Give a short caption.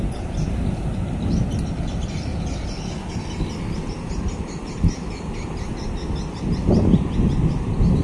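Wind rumbling on the microphone in uneven gusts, with steady rows of small high-pitched chirps in the background.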